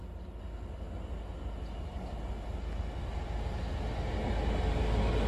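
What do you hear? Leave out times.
Freightliner Class 66 diesel locomotive, with its two-stroke V12 engine, approaching and passing with a container train.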